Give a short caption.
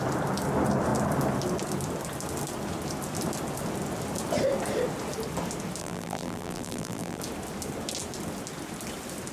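Rain falling in a thunderstorm, with many drops ticking close by over a steady hiss.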